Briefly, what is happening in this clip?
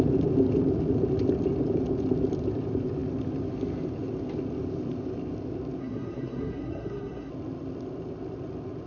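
Water at a rolling boil in a glass electric kettle, a steady bubbling hiss with scattered small ticks.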